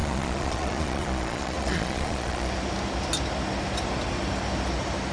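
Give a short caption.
Passenger jet cabin noise: a steady, loud drone with a low hum that holds throughout.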